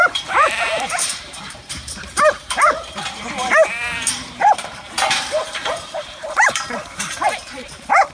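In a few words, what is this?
sheep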